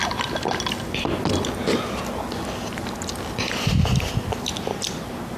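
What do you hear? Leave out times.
Close-up eating sounds.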